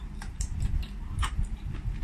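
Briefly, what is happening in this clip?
Close-miked chewing of soft hot-pot food, with many small wet mouth clicks and smacks.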